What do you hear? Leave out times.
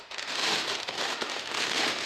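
Thin clear plastic packaging bag crinkling and rustling as hands open it and handle the towel inside, with a couple of brief pauses.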